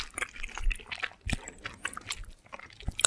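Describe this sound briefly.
Close-miked chewing of candy: irregular crisp crunches.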